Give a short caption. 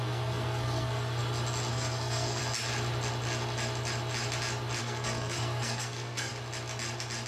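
Table saw running with a carbon steel dado set spinning, a steady motor hum.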